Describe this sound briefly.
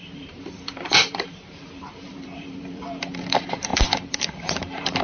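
Multimeter test-probe tips clicking and scraping as they are pushed into the slots of a wall power outlet: scattered sharp clicks.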